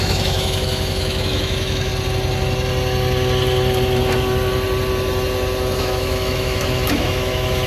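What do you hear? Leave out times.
Vehicle engine idling steadily.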